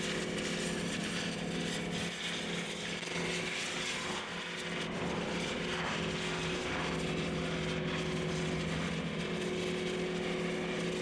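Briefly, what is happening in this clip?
A steady machine or engine hum with a constant rushing noise and scattered short clatters.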